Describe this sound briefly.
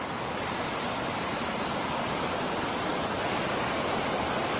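Steady rushing of rain falling together with the flowing river water.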